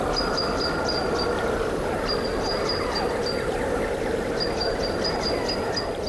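A bird chirping in quick runs of about half a dozen short high notes, a run every two seconds or so, over a steady background hum of outdoor ambience.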